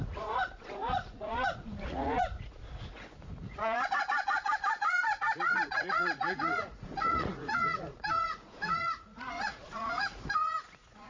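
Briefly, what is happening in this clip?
Canada geese honking.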